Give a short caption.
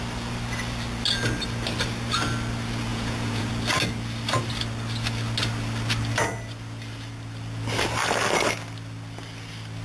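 Scattered metallic clinks and knocks as new front brake pads are handled and seated into the caliper bracket of a 1999 Ford F-250 Super Duty.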